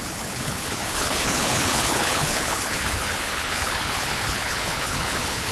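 A steady rushing noise, like surf or static hiss, swelling about a second in and then holding even.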